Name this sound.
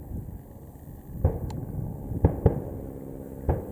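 pyrotechnics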